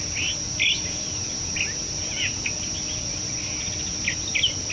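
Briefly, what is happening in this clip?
Birds calling in quick runs of short chirps over a steady, high-pitched insect drone.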